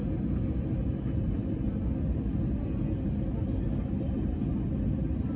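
Airliner cabin noise on the landing approach: a steady low rumble of engines and rushing air, with a faint steady hum riding on it.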